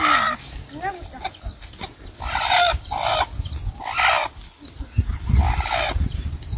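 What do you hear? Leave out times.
Domestic hen squawking and clucking in a string of about ten harsh calls.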